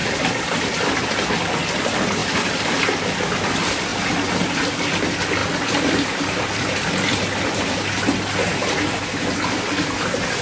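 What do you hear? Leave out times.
Water falling steadily from a small artificial rock waterfall into a garden fish pond.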